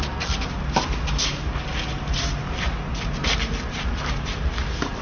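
Tennis shoes scuffing and stepping on a clay court in short, scattered scrapes over a steady low rumble.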